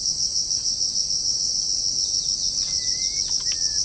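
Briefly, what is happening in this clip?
A loud, steady high-pitched insect chorus.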